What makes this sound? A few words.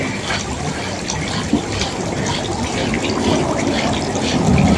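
marching footsteps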